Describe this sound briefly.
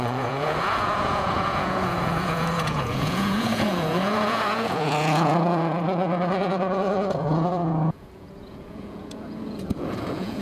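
Suzuki SX4 WRC rally car's turbocharged four-cylinder engine running hard, its pitch rising and falling with repeated revving and gear changes.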